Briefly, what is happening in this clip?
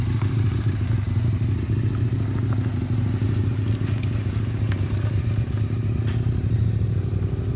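Motorcycle engines running as bikes ride past, with one engine note climbing as it accelerates.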